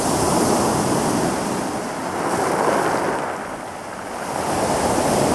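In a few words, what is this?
sea waves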